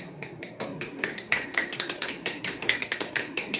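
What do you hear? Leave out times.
Pomegranates being broken open and their seeds picked by hand into a plastic basin.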